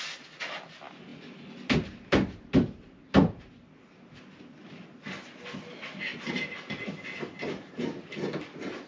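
Four sharp knocks on a plywood bulkhead panel as it is fitted against a boat's hull, about half a second apart, a little over one and a half seconds in. After them come softer, quicker scraping sounds against the wood.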